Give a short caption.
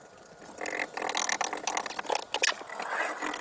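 Irregular scraping, tapping and clicking of hand tools against a wall, in uneven bursts, from scraping off and filling nail holes.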